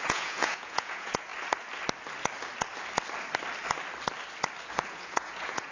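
Audience applauding, a crowd of hands clapping, with one set of claps close and distinct at about three a second; the applause slowly dies down toward the end.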